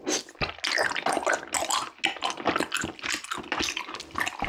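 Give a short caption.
Close-miked eating sounds of bubble tea: wet slurping through a straw and chewing of soft, chewy tapioca pearls, a dense run of squishy clicks and sucking noises with a couple of short pauses.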